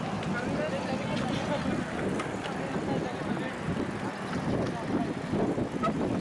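Steady road and wind noise from a slow-moving vehicle, with indistinct voices mixed in.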